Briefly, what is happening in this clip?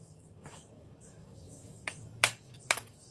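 A brick hammer knocking at a red clay brick held in the hand, trimming it to size.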